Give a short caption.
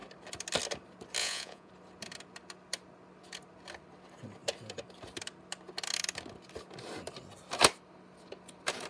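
Plastic gears of a Lionel 100th anniversary alarm train clock clicking and ratcheting while its hands are turned to set the time. The clicks come at an uneven pace over a faint steady hum.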